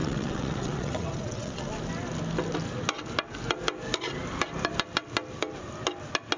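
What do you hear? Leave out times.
Vegetables sizzling on a hot iron tawa under a scraping metal spatula.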